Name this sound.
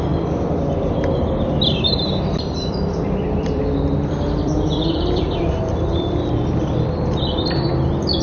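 bird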